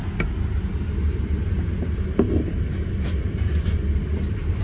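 Steady low rumble of a Boeing 787-9 airliner's cabin, from its engines and airflow, with a few faint clicks and a short knock about two and a half seconds in.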